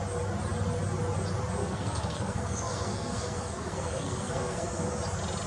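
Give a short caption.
Outdoor ambience: small birds chirping now and then over a steady low hum.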